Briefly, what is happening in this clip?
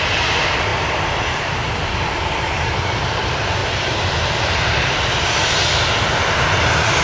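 Airliner engines: a steady rush with a faint high whine, growing slowly louder.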